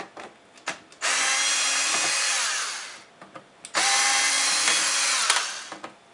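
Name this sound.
electric screwdriver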